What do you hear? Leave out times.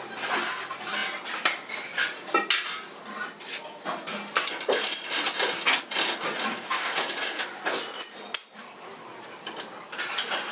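Steel parts of a hand-operated tyre spreader clinking and clanking as the frame, screw and crossbar are handled and taken off a truck tyre: irregular sharp metallic clinks and knocks.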